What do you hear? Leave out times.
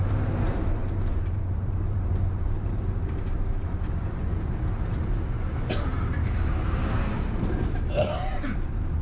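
City bus driving in traffic.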